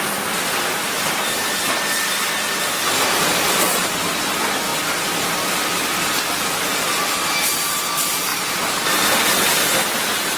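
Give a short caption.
Sawmill chain transfers, belt conveyors and roller decks running steadily as a continuous mechanical din.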